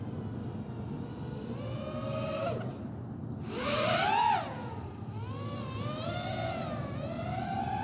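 FPV drone's motors and propellers whining, the pitch rising and falling irregularly with the throttle. It gets loudest about halfway through as it comes close, then climbs steadily in pitch toward the end.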